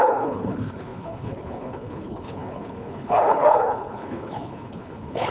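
Dog barking a few times: once at the start, a couple more about three and a half seconds in, and a short one near the end.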